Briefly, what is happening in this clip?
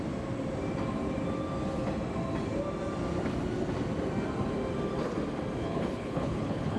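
JR Freight EF210 electric locomotive and its container wagons running through. First there is a steady rumble with a faint pitched whine.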